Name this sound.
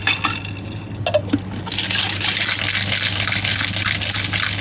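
drink shaker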